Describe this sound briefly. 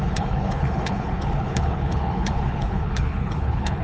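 Steady low rumble of a car idling, heard from inside the cabin.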